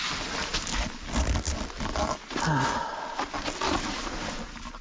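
Snow crunching and clothing rustling as a person shifts about on the packed-snow floor of an igloo, with many small crackles and a few soft low thumps.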